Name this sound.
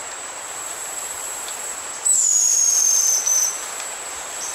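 puffbird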